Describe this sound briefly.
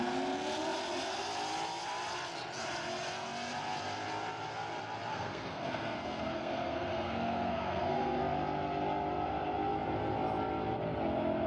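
A Chevy SS's 6.2-litre V8 and a Mustang's engine launching together in a drag race at full throttle.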